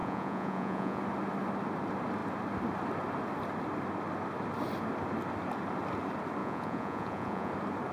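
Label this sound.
river rapids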